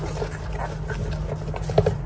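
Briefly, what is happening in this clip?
Dwarf hamsters scurrying and rummaging in wood-shaving bedding.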